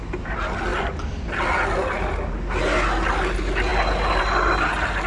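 Hand-milking: jets of milk from a cow's teats hiss into a steel bucket of frothy milk, in uneven stretches with brief pauses, over a steady low rumble.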